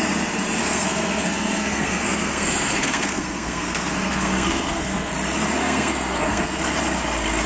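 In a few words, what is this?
truck engine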